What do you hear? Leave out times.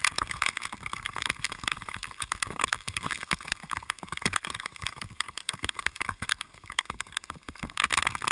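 Rain striking the camera at close range: a dense run of irregular sharp clicks from single drops over a steady hiss of falling rain.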